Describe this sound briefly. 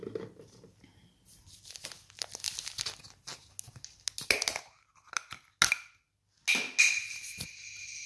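Milk poured from a plastic bottle into a stainless steel pot, with knocks and clatter of the bottle and pot on the counter.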